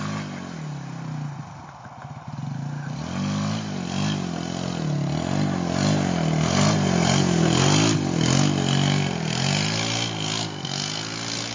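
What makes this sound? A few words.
ATV engine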